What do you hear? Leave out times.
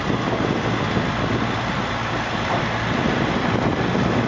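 JCB backhoe loader's diesel engine running under load as the front bucket pushes and scoops soil.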